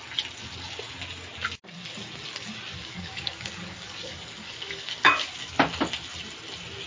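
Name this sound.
frying food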